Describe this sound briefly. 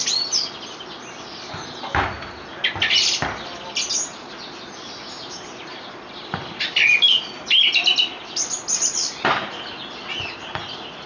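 Small birds chirping and twittering on and off, with a few sharp knocks as a common blackbird pecks at a walnut shell on the ground.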